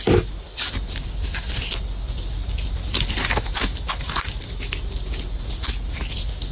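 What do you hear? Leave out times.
Clear glitter slime squeezed out of its jar and stretched by hand: irregular sticky pops and crackles.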